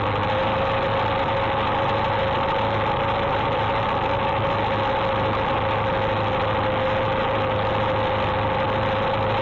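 Suzuki KingQuad ATV engine running at a steady speed while towing, a constant loud drone whose pitch does not change.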